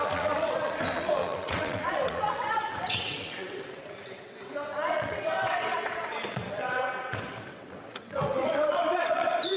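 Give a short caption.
Basketball game in a large sports hall: a ball bounces repeatedly on the wooden court as players dribble, among continual shouted calls from players and spectators.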